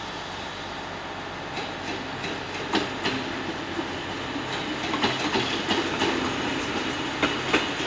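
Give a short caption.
Diesel locomotive BB 67569 and its RRR push-pull coaches rolling slowly past, wheels clicking over rail joints and points. A steady low engine hum sits under the clicks.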